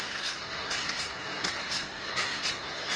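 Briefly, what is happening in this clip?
Automatic band saw blade sharpener running: the grinding wheel grinds the blade teeth one after another while the feed pawl clicks the blade along a tooth at a time, in a steady, evenly repeating rhythm.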